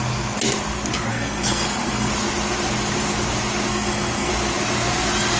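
A sharp click a little under half a second in, then the Taramps HD 3000 car amplifier's cooling fan running steadily with a low hum as the repaired amp powers up.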